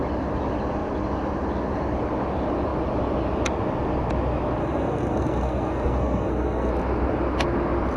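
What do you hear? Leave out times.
Steady low rumbling background noise.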